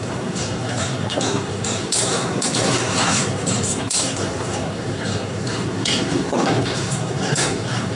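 Wooden spatula stirring chicken curry in a metal kadai, scraping the pan and knocking against its side about seven times at irregular intervals.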